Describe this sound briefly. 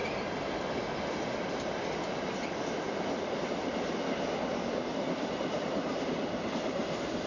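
A freight train passing at steady speed, its wagons rolling over the track with a continuous rumble, some faint clicking and a little wheel squeal.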